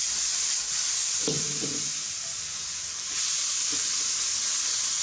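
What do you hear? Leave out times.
Chicken stir-frying in a very hot round-bottom wok, the oil sizzling loudly and steadily. Now and then the metal spatula scrapes or knocks against the wok as the food is tossed.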